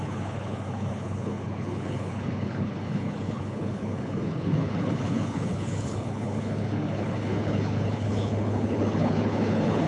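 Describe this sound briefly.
A CrossCountry High Speed Train (Class 43 diesel power cars) pulling out of the platform. The leading power car's diesel engine runs under load as it passes.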